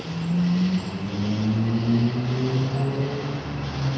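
Steady low mechanical hum, like an engine running, made of several held low tones whose pitch drifts slowly.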